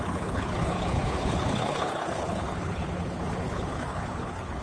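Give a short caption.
Detroit DD13 inline-six diesel engine of a 2013 Freightliner Cascadia idling steadily.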